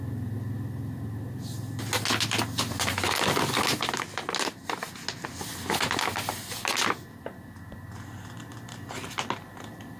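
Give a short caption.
Plastic snack pouches crinkling and crackling as they are handled and turned over.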